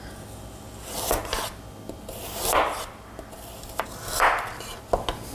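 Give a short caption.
A chef's knife slicing a peeled carrot into rounds on a plastic cutting board, each cut ending in a sharp tap on the board.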